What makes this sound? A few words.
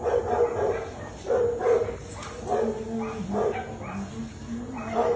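dog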